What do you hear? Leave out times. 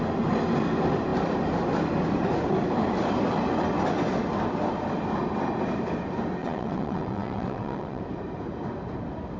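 R46 subway train pulling out of the station, its cars rumbling and wheels clacking over the rail joints.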